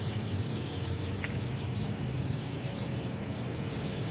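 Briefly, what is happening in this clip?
Insects chirring in a steady, unbroken high-pitched chorus.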